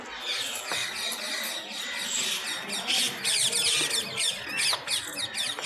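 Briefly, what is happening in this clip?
Many small birds calling at once.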